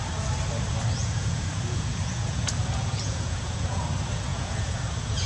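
Outdoor background noise: a steady low rumble. There is a sharp click a little under two and a half seconds in, and a short burst of high chirps near the end.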